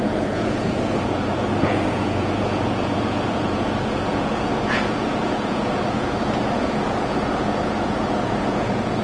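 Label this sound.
room noise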